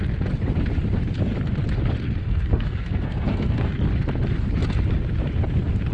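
Mountain bike riding along a dirt trail: heavy wind buffeting on the microphone over the rumble of the tyres, with frequent small clicks and knocks from the bike.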